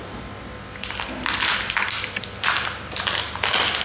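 Foil-and-plastic packets holding disposable microneedle cartridge tips crinkling as they are handled, in a run of short, sharp bursts starting about a second in.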